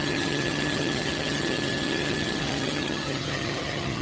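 Toyota Prius C's 1.5-litre four-cylinder petrol engine running steadily at idle, driving the MG1 generator to charge the hybrid battery, with a steady high tone over the engine note.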